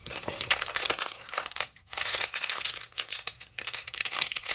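Crinkling of plastic product packets being handled: dense, fast crackles in bursts with a couple of short pauses.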